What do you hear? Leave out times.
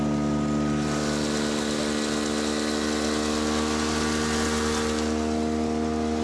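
Small outboard motor on an inflatable boat running.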